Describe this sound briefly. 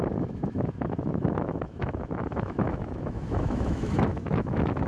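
Wind buffeting a phone's microphone on a moving two-wheeler, a loud, gusty rumble over the ride's road and engine noise.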